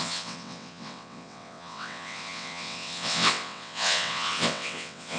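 Electric RC truck driving on dirt: the motor whines, rising in pitch about one and a half seconds in as it speeds up, and the tires spray dirt and gravel. There are two sharp knocks a little over a second apart, the truck hitting the ground.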